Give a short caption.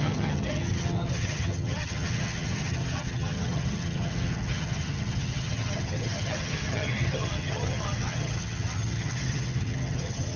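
Several demolition-derby cars' engines running and revving loudly, mixed with a crowd shouting and cheering.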